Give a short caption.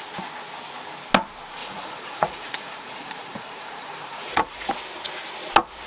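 Sharp, irregularly spaced strikes on wood, some single and some in quick runs, as a chisel and wedges are driven into a log to split it lengthwise.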